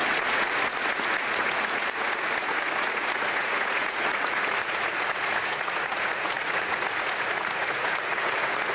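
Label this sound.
crowd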